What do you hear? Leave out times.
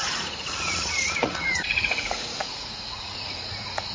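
Bush ambience.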